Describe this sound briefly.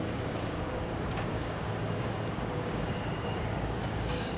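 Boeing 747 freighter's four jet engines at taxi power, a steady rumble with a low hum underneath.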